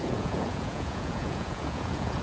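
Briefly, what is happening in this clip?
Fast mountain river rushing over stones and rapids.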